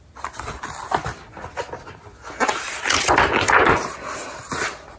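Pages of a picture book being flipped and handled: irregular paper rustling and flapping, loudest about three to four seconds in.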